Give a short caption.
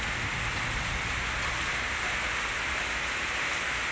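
Heavy rain pouring steadily.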